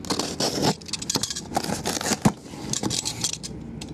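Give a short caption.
Cardboard shipping case being opened and the card boxes inside pulled out and handled: a run of scraping, rustling and knocking of cardboard on cardboard and on the table.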